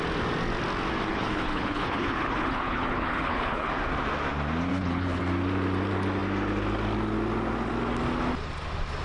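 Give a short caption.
Koenigsegg hypercar's twin-turbo V8 accelerating through traffic, its pitch rising and dropping several times as it revs and shifts.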